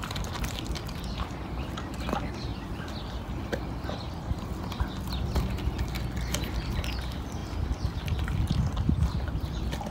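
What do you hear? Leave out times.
A lurcher chewing a raw sardine: faint, irregular wet clicks and crunches from its mouth on the fish.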